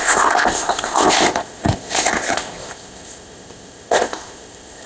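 Cardboard hobby box of trading cards being opened and handled by gloved hands: a run of rustles and clicks over the first two and a half seconds, and one more short knock about four seconds in.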